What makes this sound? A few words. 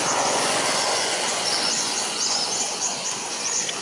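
forest ambience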